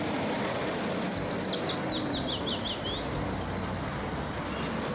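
A semi-trailer gas tanker truck driving by, its engine and tyres making a steady rushing noise. Birds chirp over it, and from about a second in one gives a quick run of falling notes for roughly two seconds.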